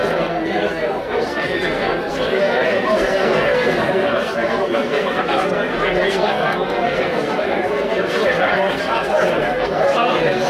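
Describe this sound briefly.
Indistinct chatter of many voices in a busy pub, a steady babble with no one voice standing out.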